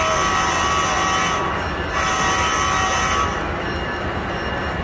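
Two signal blasts played through the small speaker of a sound-equipped HO scale model locomotive: a first blast of nearly two seconds, then a second, shorter one about two seconds in, over a steady background hiss.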